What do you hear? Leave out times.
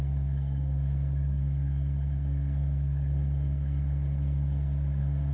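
1982 Ford F-150 engine running steadily under way at low speed, heard loud inside the cab, its exhaust broken just after the manifold. A steady low drone.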